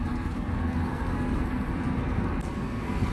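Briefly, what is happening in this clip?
Car cabin road noise while driving.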